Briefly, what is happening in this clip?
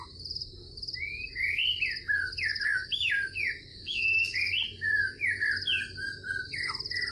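Songbirds chirping and twittering in quick runs of short rising and falling notes, over a continuous high-pitched trill like insects.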